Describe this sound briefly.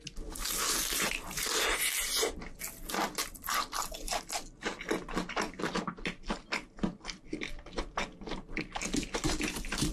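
Close-miked crunching and chewing of a spicy fried chicken drumstick, the crisp breading crackling in a dense run of bites, with the meat being torn apart.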